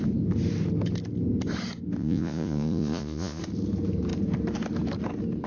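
Hands unwrapping and opening a sealed trading-card hobby box: crinkling plastic wrap and cardboard scraping in many quick, irregular crackles, over a steady low hum.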